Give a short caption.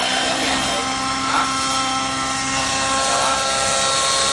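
Align T-Rex 700 Nitro radio-controlled helicopter in flight.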